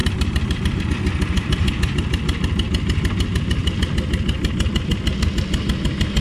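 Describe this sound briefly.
A concrete mixer's engine running steadily, driving the drum, with a continuous low rumble and rattle.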